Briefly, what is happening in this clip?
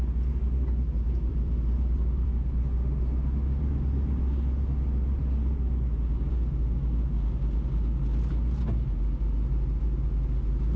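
FJ40 buggy's engine heard from inside the vehicle, running steadily at a low drone.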